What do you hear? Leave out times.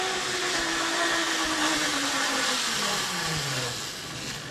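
Zipline trolley pulleys running along the steel cable as a rider goes down the line.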